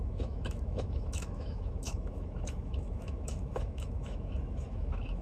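A person chewing a mouthful of fried chicken sandwich close to the microphone: irregular crunching and mouth clicks, a few each second.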